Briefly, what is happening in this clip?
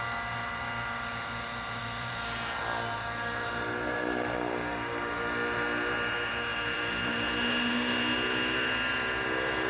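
Freya 90 radio-controlled model helicopter's engine and rotors running at flying speed.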